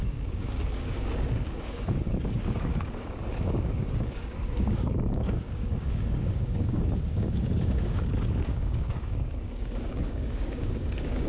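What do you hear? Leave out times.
Mountain bike riding along a dirt trail, with heavy wind buffeting on the microphone, tyre noise, and many small clicks and rattles.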